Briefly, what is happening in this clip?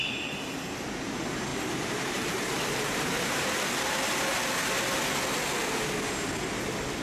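Moscow metro train of the 81-775/776/777 Moskva-2020 type at a station platform.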